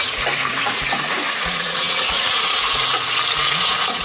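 Sliced onions and green chillies sizzling steadily as they fry in hot oil with whole spices in a pressure cooker, with a few light clicks of stirring.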